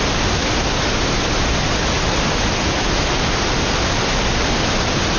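Steady, even hiss of background noise in the recording, with nothing else standing out.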